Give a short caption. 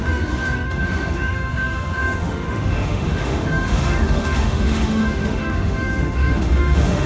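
Freight train cars rolling past.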